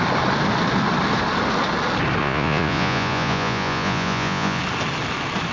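Motor-driven meat grinder running steadily while meatball mix is fed into it: a continuous mechanical drone that fades out at the very end.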